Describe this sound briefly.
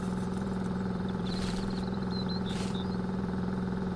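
Small electric motor of a miniature rice-hulling machine running at a steady speed with an even hum, with a few faint clicks from the grain being processed.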